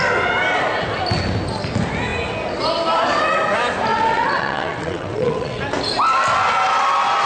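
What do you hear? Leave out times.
A basketball being dribbled and bounced on a hardwood gym floor during play, amid the voices of players and spectators in a large, echoing gym.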